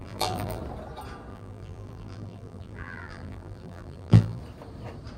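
Light knocks and clinks of metal puja plates and vessels being handled on a table: three short strokes, the loudest a sharp knock about four seconds in. A single faint caw comes about three seconds in.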